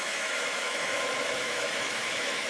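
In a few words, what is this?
vacuum cleaner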